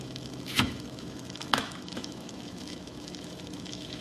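Melted butter sizzling and crackling in a hot frying pan, with two sharp clicks about a half and one and a half seconds in.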